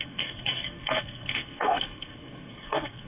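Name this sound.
stylus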